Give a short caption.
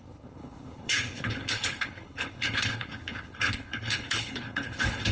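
Small metal clicks and rattles as a bolt, washer and nut are fitted and threaded by hand at the metal hinge bracket of an aluminum folding loading ramp. The clicking comes in quick irregular clusters.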